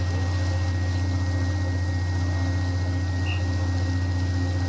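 Steady low hum of a patrol ship's machinery, unchanging throughout, with a faint steady high tone above it.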